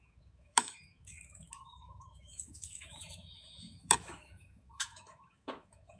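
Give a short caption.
Metal spoon clinking and scraping against a plate of rice and scrambled egg: about eight sharp clicks scattered through, with soft eating sounds between them.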